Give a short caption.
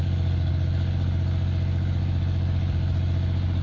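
The 1983 AMC Eagle SX/4's engine idling steadily with a clattering valvetrain. The clatter comes with about 60 psi of oil pressure, which the owner finds odd.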